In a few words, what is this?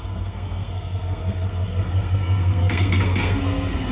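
diesel locomotive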